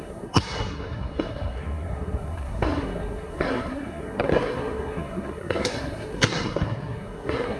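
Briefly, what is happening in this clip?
Fireworks display.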